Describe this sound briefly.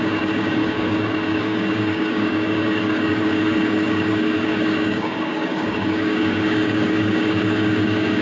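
Milling machine spindle running steadily while a freshly reground 6 mm twist drill with a four-facet grind bores into free-cutting mild steel: an even motor hum with a high whine over a steady cutting noise. The drill is cutting well.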